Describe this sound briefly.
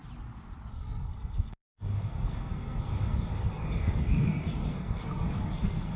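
Wind buffeting the camera microphone.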